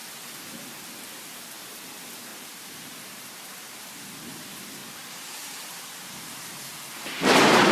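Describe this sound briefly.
Steady rain.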